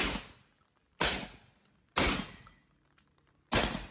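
Four shots from a Sulun Tac-12 semi-automatic 12-gauge shotgun, about a second apart with a slightly longer pause before the last. Each is a sharp blast with a short decaying tail.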